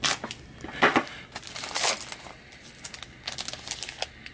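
Foil wrapper of a trading-card pack crinkling and being torn open by hand, in several short bursts of rustling, the longest about two seconds in.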